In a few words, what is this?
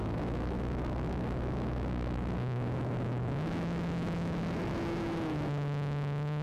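model airplane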